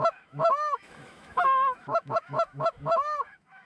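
Hand-blown Canada goose call: runs of quick clucks and honks, some notes breaking upward and back down in pitch, with a short pause about three and a half seconds in. The calling is meant to draw an incoming flock of Canada geese to the decoys.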